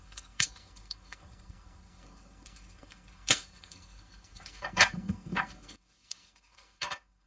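Plastic toy parts being handled on a table, with a few sharp clicks as a rubber tyre is pressed onto a plastic wheel hub: single clicks about half a second in and about three and a half seconds in, then a quick run of clicks and rattling a little later.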